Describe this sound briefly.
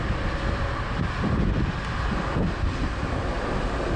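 Wind buffeting the camera's microphone on a moving Jeep Rubicon, in irregular low thumps over a steady rush of vehicle and road noise.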